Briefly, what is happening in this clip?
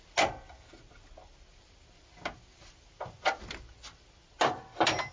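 Irregular clicks, taps and clanks of hand tools and metal cable parts being handled during wiring work.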